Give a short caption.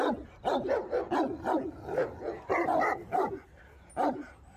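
Large Kangal dogs barking.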